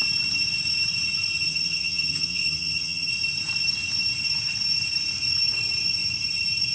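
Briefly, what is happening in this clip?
Night insect chorus: a steady, unbroken high-pitched chirring made of several shrill tones layered together, over a low background rumble.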